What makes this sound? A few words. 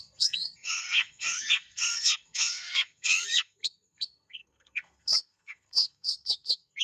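shrike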